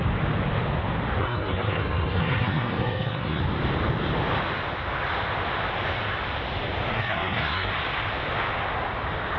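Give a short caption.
Boeing 737-800's twin CFM56-7B jet engines on an arriving aircraft, a steady rushing roar.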